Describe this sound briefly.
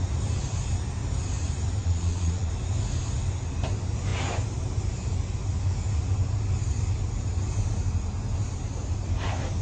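Aerosol spray-paint can hissing steadily as paint is sprayed through stencils, over a low background rumble.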